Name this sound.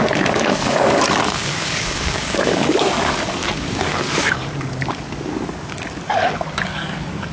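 cooking pot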